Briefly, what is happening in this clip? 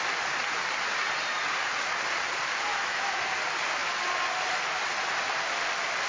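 Audience applauding.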